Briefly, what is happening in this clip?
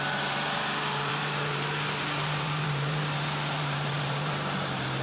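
Unimog U1300L's six-cylinder diesel engine running steadily as the truck churns through deep, sticky mud.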